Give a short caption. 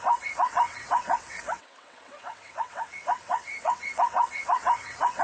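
Zebra barking call.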